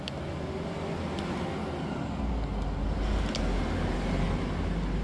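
Steady background noise with a low rumble that sets in about halfway through, and a few faint clicks.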